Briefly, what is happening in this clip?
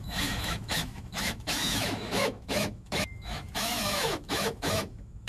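Cordless drill driving screws through a plywood patch into a boat's deck, in a quick series of short stop-start trigger pulls with the motor whirring up and winding down.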